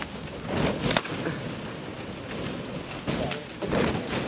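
Latex balloons jostling, rubbing and knocking against each other and the trampoline as someone bounces through them, with several sharp knocks.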